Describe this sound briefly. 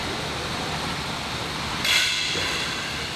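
A loaded barbell with bumper plates (135 lb) dropped to the gym floor after a squat snatch.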